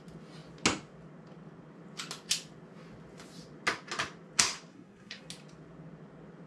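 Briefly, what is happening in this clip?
Metal camera support gear being handled, taken apart and set down on a tile floor: a tripod head, slider and quick-release mounts clicking and clacking at irregular intervals, sometimes several knocks in quick succession, over a steady low hum.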